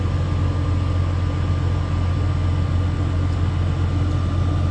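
Case IH 956 tractor's diesel engine idling steadily, a low even hum with a thin steady whine over it.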